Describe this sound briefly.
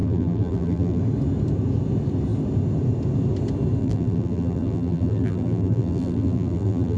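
Steady, deep cabin noise of an airliner in flight while climbing, a constant even rumble of engines and airflow.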